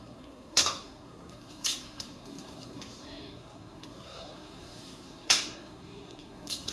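Eggs being cracked against the rim of a stainless steel stand-mixer bowl: two sharp knocks, about half a second in and about five seconds in, with a few lighter taps and clicks between and after.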